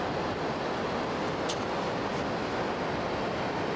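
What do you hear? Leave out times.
Pacific Ocean surf breaking on the beach: a steady, unbroken rush of waves at an even level, with no single wave standing out.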